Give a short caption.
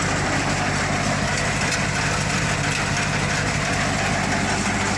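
Two-cylinder diesel engine of a Yanmar YM-2210 mini tractor running steadily and evenly.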